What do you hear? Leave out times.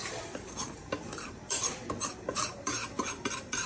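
A metal spoon scraping and tapping inside a steel pan, knocking the last of the fried spices out into a pot of sambar.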